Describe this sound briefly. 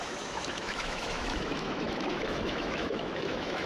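Steady rush of flowing river water, with a few sharp splashes scattered through it from a hooked trout thrashing at the surface.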